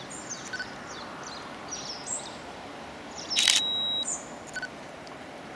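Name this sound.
camera shutter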